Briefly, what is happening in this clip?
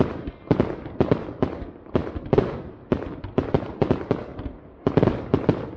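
Aerial fireworks display.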